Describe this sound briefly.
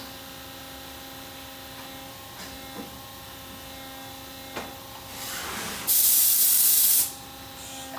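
Automatic tool change on a Doosan Puma MX3000 CNC turning center: four short bursts of compressed air hissing, in two pairs, with a few clicks and knocks between, over the machine's steady electrical hum.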